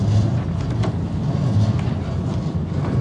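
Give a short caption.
Steady low mechanical rumble, with a few sharp clicks scattered through it.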